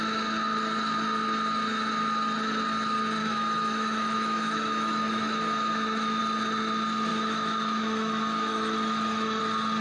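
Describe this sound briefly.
Many instruments sustaining a drone on the notes A and E: a loud, steady chord of held tones with no breaks.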